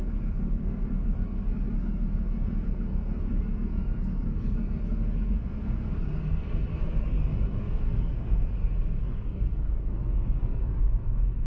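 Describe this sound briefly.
Steady low rumble of a car driving on city streets.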